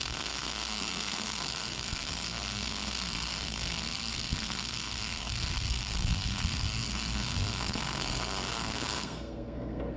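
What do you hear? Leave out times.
MIG welding arc from a YesWelder Firstess MP200 running a bead on 1/8-inch mild steel at about 80 amps: a steady crackling sizzle.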